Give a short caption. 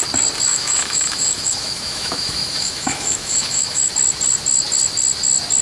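Insects calling in the forest: a steady high-pitched buzz throughout.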